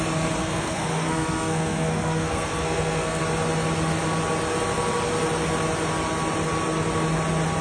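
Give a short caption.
Steady mechanical hum of workshop machinery: a constant low drone with fainter steady tones above it and an even rushing noise.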